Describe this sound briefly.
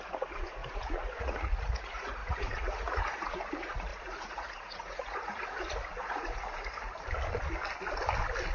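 Shallow mountain creek running over stones, a steady rush of water.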